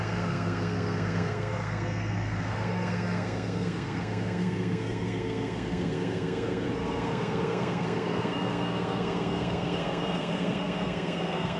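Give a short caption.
Landini 105 Power tractor's six-cylinder diesel engine running steadily under heavy load while driving a corn silage harvester.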